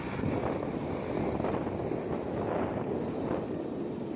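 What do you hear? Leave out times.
Wind rushing and buffeting over the microphone of a phone carried on a moving two-wheeler, with the ride's engine and road noise underneath.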